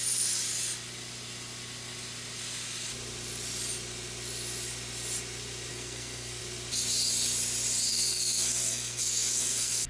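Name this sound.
belt grinder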